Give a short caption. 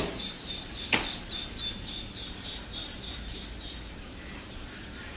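A crowd of laying-breed ducklings peeping continuously in a chorus of short, high chirps. A few sharp knocks cut through.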